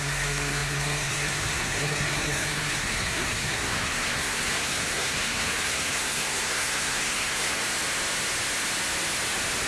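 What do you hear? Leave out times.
Heavy wind roar on the microphone of a camera riding on a sport motorcycle at road speed, with the bike's engine droning steadily underneath.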